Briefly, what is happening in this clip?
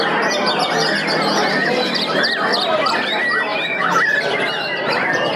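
Many caged white-rumped shamas singing at once in a contest: a dense, unbroken chorus of overlapping whistles, trills and chirps.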